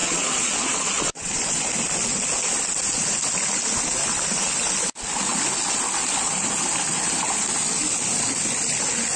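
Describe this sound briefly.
Fountain water splashing and running steadily, a continuous rushing hiss broken by six brief dropouts.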